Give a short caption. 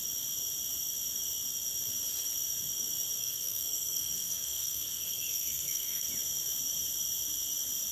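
Forest insects droning in a steady chorus of several constant high-pitched tones.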